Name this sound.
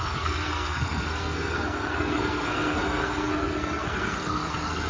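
diesel engine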